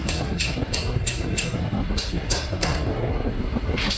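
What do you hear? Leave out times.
Hammer blows on a front brake caliper, working at its stripped bleeder valve.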